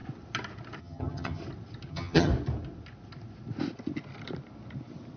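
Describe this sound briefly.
Irregular light plastic clicks and taps of Lego pieces being handled.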